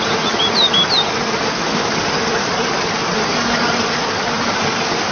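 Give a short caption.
Waterfall rushing steadily.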